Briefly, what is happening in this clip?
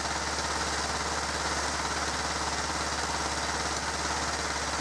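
The engine of a 1968 Stothert and Pitt W28 Mk 1 roller, up on blocks, running steadily.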